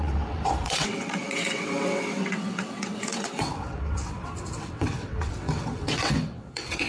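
A small metal hinge clinks sharply on the mat about a second in, followed by lighter knocks and rubbing as a small plywood box is handled.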